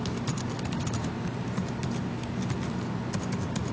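Typing a password on a computer keyboard: a quick, irregular run of key clicks, with one sharper key press at the end.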